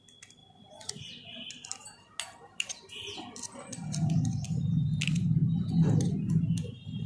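Small sharp metal clicks and taps of a sewing machine shuttle and screwdriver being handled after a screw is tightened. A low steady hum joins them about halfway through.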